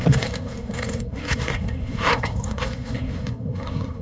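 Hands rummaging through small items in search of a gas card: a sharp click just after the start, then faint scattered clicks and rustles.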